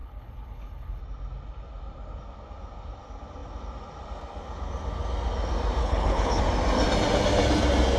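NMBS/SNCB class 62 diesel locomotive approaching and passing through the station, its engine rumble building to loudest about seven and a half seconds in, with a thin ringing from the wheels on the rails.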